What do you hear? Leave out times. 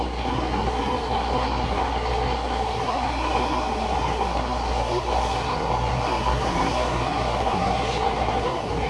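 Loram rail grinder's horn sounding for a grade crossing.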